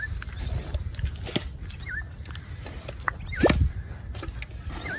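A mud-prawn pump being worked into wet estuary mud, giving a few squelching, sucking thuds, the loudest about two-thirds of the way through. A bird repeats a short dipping chirp about every second and a half, over a low rumble.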